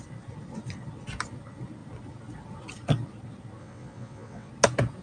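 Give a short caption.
A few faint, scattered clicks and taps over quiet room tone.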